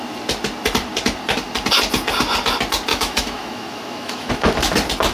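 Rapid, irregular light taps and clicks in two runs, with a short lull between them.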